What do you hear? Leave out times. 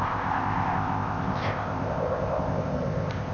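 Steady outdoor background noise: a low rumble and hiss with no distinct events.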